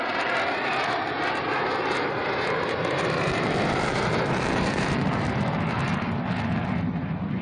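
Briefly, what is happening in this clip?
Jet aircraft passing overhead.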